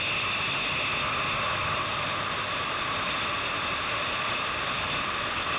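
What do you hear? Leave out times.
Onboard sound of a sport motorcycle's engine running hard around a race track, a loud, steady high-revving note that shifts a little in pitch as the bike accelerates and changes gear, with no break.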